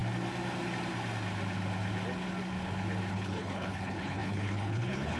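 The engine of a Toyota Land Cruiser 60-series 4x4 runs at low revs while it sits in deep mud, steady with small shifts in pitch, then rises near the end as throttle is added.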